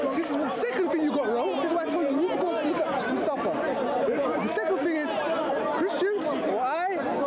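Only speech: men talking over one another in a heated argument, several voices overlapping.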